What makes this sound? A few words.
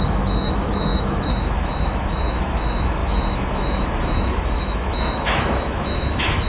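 car lift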